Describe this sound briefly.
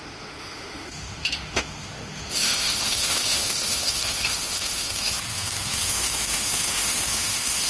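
Eggs with sliced red onion and chillies frying in hot oil in a wok, sizzling loudly with crackling.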